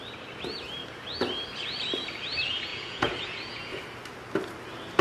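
Footsteps of sneakers on concrete, one step about every 0.7 seconds. Small birds chirp repeatedly in the background, in short rising-and-falling notes.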